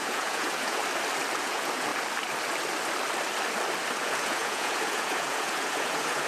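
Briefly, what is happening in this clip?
Shallow rocky stream running steadily over stones and small cascades, a continuous even rush of water with no change throughout.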